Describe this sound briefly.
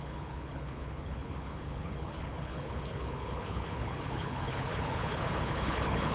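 A Peterbilt 567 dump truck's Paccar MX-13 inline-six diesel idling steadily with a low hum.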